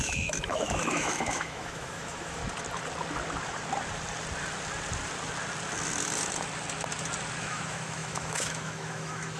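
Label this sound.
coot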